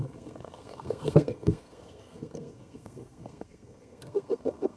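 A freshly landed trevally thrashing in a landing net on the wooden floor of a small boat, knocking against the planks. There is a cluster of knocks about one and a half seconds in, then a rapid run of knocks, about seven a second, near the end.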